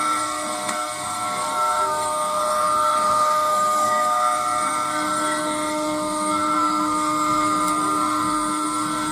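Spindle of a Titan Pro 4-axis CNC router running at about 18,600 rpm, a steady whine with several overtones.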